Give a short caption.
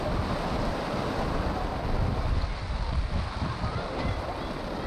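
Heavy rain pouring onto a fabric canopy and wet pavement, a steady rushing hiss, with uneven low buffeting of wind on the microphone.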